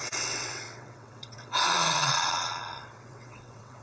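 A woman's deep breathing: a breath drawn in, then about two seconds in a long audible sigh out, with a faint trace of voice dropping in pitch as it fades.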